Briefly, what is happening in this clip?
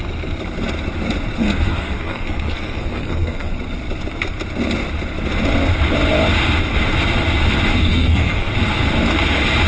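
Dirt bike engine running as the bike rides over rough, rocky ground, with steady low wind rumble on the helmet-mounted microphone.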